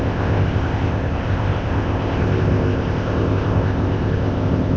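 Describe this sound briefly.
Yamaha Raptor 700 quad's single-cylinder four-stroke engine pulling the machine along a dirt trail. Its low engine note rises and falls with the throttle over a steady rush of noise.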